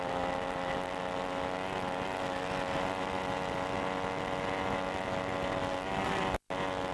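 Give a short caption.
Ducati 995 superbike's V-twin engine running at high, nearly steady revs, heard on board over wind rush.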